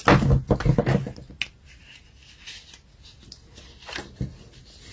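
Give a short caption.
Paper rustling and sliding as a piece of patterned paper is picked up and pressed down onto a card.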